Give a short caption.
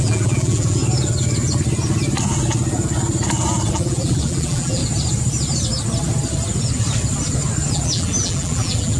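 A steady low motor hum, with small birds chirping in quick, high, falling notes over it and a few faint clicks.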